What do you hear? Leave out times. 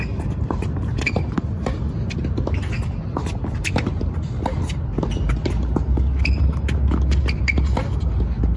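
Tennis rally on a hard court: sharp pops of rackets striking the ball and the ball bouncing.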